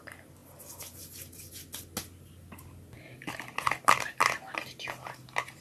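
Plastic makeup packaging being handled: a cluster of small clicks and crackles from about three and a half to five and a half seconds in.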